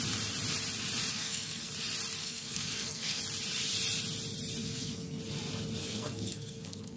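Water poured into a hot wok of oil and sautéed aromatics sizzles and hisses. The hiss is loudest at first and slowly dies away as the water settles, with a single light knock near the end.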